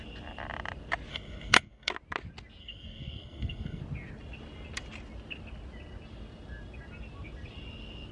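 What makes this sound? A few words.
plastic lid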